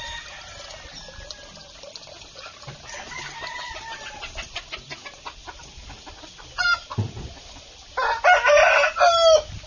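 Chickens clucking softly, then a short loud squawk and, about seven and a half seconds in, a rooster crowing loudly for about a second and a half.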